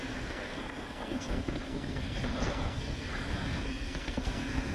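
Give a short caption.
Mountain bike riding fast down a dirt singletrack: tyres rumbling over dirt and wooden trail planks.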